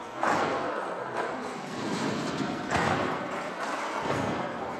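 Plastic clattering and rattling: a plastic wading pool being tipped over and plastic cups and toys tumbling onto a concrete floor, with two louder crashes, one under half a second in and one about two and a half seconds in, echoing in a large bare room.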